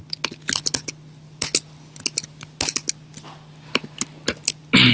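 Irregular computer keyboard and mouse clicks, single or in small clusters, the sharpest about a second apart, over a faint steady low hum; a brief rustling noise near the end.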